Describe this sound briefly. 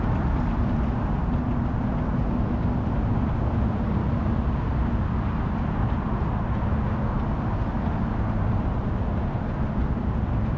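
Wind rumbling and buffeting on a camera microphone carried at running pace, with runners' footfalls faintly audible as light ticks.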